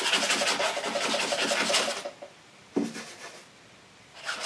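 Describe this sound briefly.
A brush scrubbing oil paint onto a stretched canvas in rapid back-and-forth strokes, a dry rasping rub.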